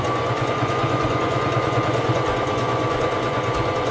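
Singer Fashion Mate 3333 sewing machine running at a steady speed, stitching a side of a four-step buttonhole: a steady high motor whine over rapid needle ticking.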